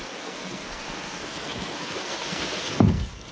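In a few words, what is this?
river rapids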